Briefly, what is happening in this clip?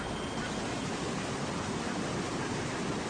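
A large flock of domestic laying ducks quacking all at once, a steady, dense din of overlapping calls.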